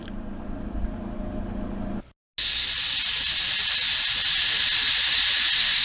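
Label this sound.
steam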